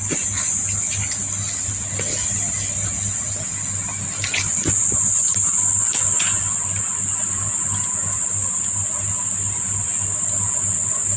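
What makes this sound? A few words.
insect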